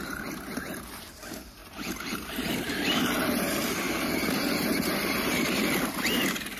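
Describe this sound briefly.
Radio-controlled car driving: a noisy rush of motor and tyres that grows steadily louder.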